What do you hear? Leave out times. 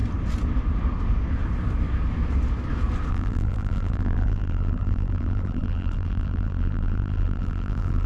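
Shinkansen bullet train running at speed.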